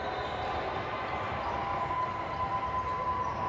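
A basketball being dribbled on a court during a game, over a steady din of players and spectators.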